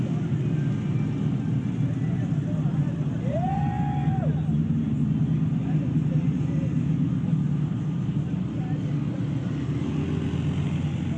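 Engines of lifted off-road vehicles and a rock buggy running at low speed, a steady low drone throughout, with people's voices in the background. About three and a half seconds in comes a short high tone that rises, holds and falls.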